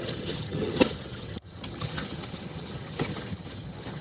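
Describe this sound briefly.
Water buffalo cropping ferns and leafy plants close up: repeated sharp snaps and rustles as it tears off mouthfuls and chews. A steady high insect drone runs underneath.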